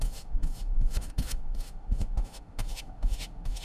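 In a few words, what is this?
swab rubbing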